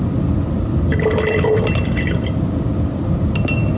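Sulfuric acid poured from a glass graduated cylinder into water in a glass Erlenmeyer flask: a faint, brief trickle about a second in. Near the end comes a single light glass clink.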